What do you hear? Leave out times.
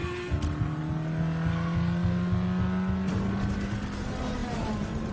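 Car engine accelerating hard, its pitch climbing steadily and dropping back at each gear change, several times over, over a heavy low rumble. It starts abruptly.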